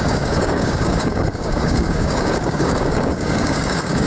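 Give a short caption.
Veteran motorcycle engine running steadily at idle.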